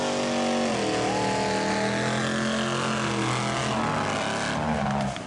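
Pickup truck engine held at high revs during a burnout, its rear tires spinning on asphalt. The engine note shifts in pitch, then eases off a little past five seconds in.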